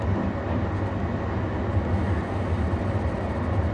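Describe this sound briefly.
Steady running noise of a moving electric passenger train heard from the driver's cab: a continuous low rumble with wheel and rail noise.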